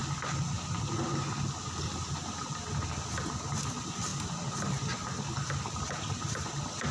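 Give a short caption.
Sliced bawang sumenep deep-frying in a large wok of hot oil: a steady bubbling sizzle with scattered crackles and pops.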